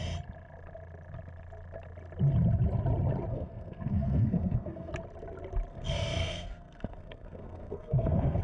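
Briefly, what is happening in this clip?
Diver breathing underwater through a regulator.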